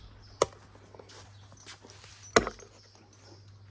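Two sharp knocks about two seconds apart, over a low steady hum.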